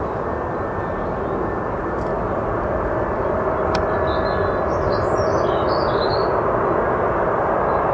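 Jet engines of a Boeing 747-400 on final approach: a steady rumble that grows gradually louder as the aircraft nears. A small bird chirps several times around the middle.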